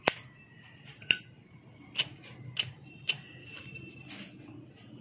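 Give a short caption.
1964 Zippo windproof lighter, chrome-plated brass, being worked by hand: about seven sharp metallic clicks as the hinged lid snaps open and shut and the insert is handled, several leaving a short high ring.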